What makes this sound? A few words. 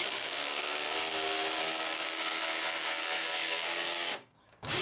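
impact driver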